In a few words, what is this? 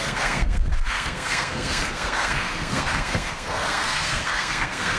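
rubbing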